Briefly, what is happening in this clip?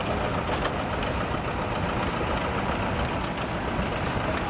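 Steady mechanical running noise of engines, even and unbroken, with a faint steady whine in it.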